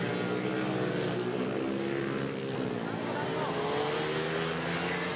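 A pack of mini motorcycles racing past together, many small engines running at once, their overlapping notes rising and falling as the riders accelerate and ease off through the corners.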